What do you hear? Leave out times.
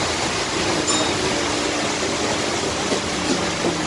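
Cabin noise aboard an Alexander Dennis Enviro400H hybrid double-decker bus: a steady rumble and hiss.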